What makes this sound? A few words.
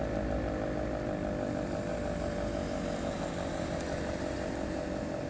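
siren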